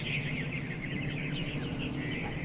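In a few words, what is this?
birdsong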